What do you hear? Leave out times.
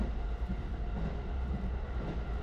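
The inside of a JR Joban Line commuter train car running at speed: a steady low rumble of wheels on rail, with scattered clicks as the wheels cross rail joints.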